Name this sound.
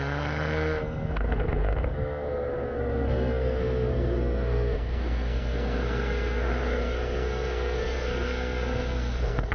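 car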